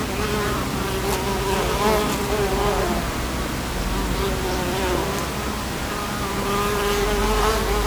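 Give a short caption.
Buckfast honeybees buzzing at the hive entrance. Single bees fly close past now and then, each buzz rising and falling in pitch as it goes by.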